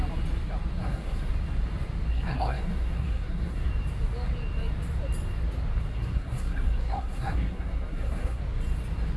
Meet, Sony PCM D50 + Soundman OKM II